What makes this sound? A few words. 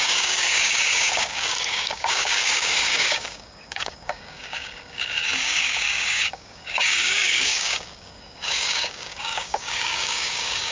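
RC car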